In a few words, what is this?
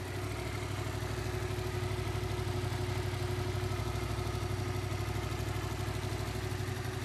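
motorcycle engine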